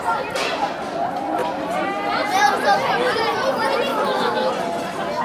Appel pour la cantine, collège de Saint-Estève, Pyrénées-Orientales, France - Appel pour la cantine
Preneur de son : Etienne